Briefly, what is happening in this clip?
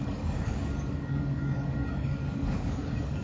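Freight train of autorack cars rolling past: a steady rumble of steel wheels on the rails.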